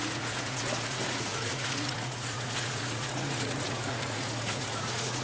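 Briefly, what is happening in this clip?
Steady hissing background noise with a constant low hum underneath.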